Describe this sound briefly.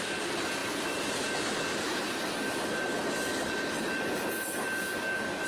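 Freight train cars rolling past at track side: a steady rumble and clatter of wheels on the rails, with a steady high-pitched tone running under it throughout.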